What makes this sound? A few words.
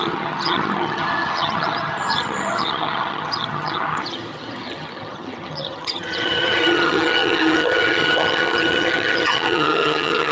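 meat grinder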